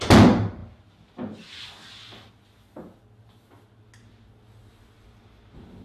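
A door bangs shut about a third of a second in, the loudest sound. It is followed by a brief scraping rub and a single small click about three seconds in, then quiet room tone.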